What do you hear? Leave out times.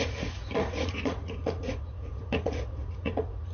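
Scattered clicks and taps of a Toshiba Satellite laptop's keys and touchpad buttons as it is worked.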